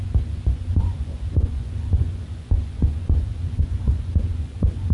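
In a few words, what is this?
finger tapping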